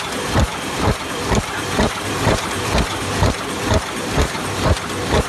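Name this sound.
paper cup machine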